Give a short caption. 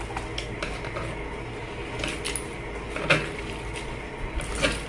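Clear gold glitter slime being kneaded and squeezed by hand, with scattered soft squelches and sticky clicks over a steady low hum.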